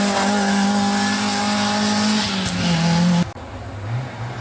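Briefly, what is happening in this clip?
Mk2 Ford Escort rally car's engine revving hard through the gears, the pitch climbing and dropping with each change.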